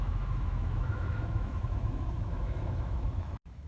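Steady low rumble with a faint hiss, cut off suddenly about three and a half seconds in.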